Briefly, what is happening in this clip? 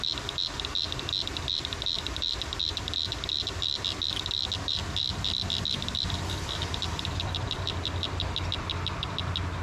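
Evening chorus of crickets and frogs.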